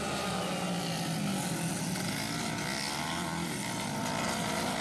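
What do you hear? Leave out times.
Motocross dirt bike engines revving up and down as the bikes race through turns on a dirt track.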